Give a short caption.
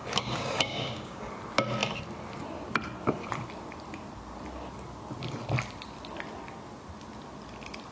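Stewed pork knuckle being pulled apart by hand and with chopsticks in its braising sauce: wet squelches and sharp little clicks from the soft skin, meat and sauce.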